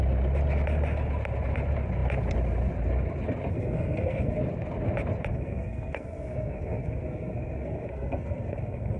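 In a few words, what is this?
jeep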